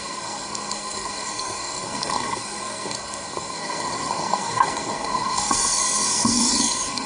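Underwater sound of a scuba diver breathing through a regulator: one exhalation, a hissing rush of bubbles lasting about a second and a half, comes about five seconds in. Around it lie a quiet steady background and scattered sharp clicks, the loudest about four and a half seconds in.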